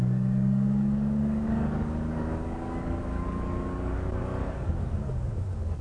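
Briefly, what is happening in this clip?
Air-cooled flat-six engine of a Porsche 911SC heard from inside the cabin during a road test.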